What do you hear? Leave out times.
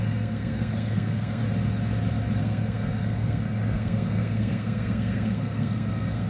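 A steady low mechanical hum that starts abruptly and holds unchanged, with faint short high chirps now and then.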